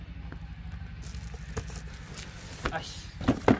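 A shrink-wrapped cardboard box being handled: faint clicks and plastic rustle, then a few sharp knocks in the last second as the box is picked up and set against the others, over a steady low hum.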